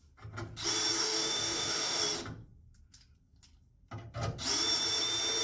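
DeWalt cordless drill run twice at full speed, each run about a second and a half, spinning up quickly and then holding a steady high whine as it works through a steel repair strap into a wooden floor joist.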